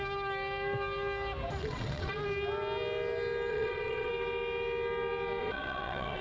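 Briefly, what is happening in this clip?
Several shofars, long twisted animal horns, blown together in long held blasts at a steady pitch.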